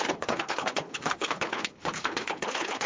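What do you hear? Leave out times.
Heavy rain drumming hard on the roof and glass of a vehicle, a dense steady patter of impacts heard from inside the cabin.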